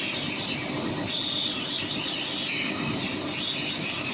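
Compressed air hissing steadily out at the rear-circuit (tank 2) air brake pressure sensor port, a high, even hiss. It shows that air pressure still reaches the sensor, so there is no blockage in the air brake system.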